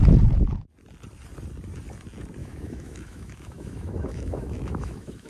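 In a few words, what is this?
horse hooves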